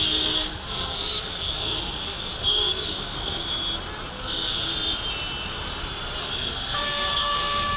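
Rush-hour traffic jam on a wet road: a steady rumble of idling and creeping car, auto-rickshaw and motorbike engines, with horns honking. A longer horn blast is held near the end.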